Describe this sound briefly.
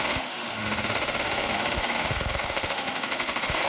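Yamaha F1ZR underbone's 116 cc two-stroke race engine being revved.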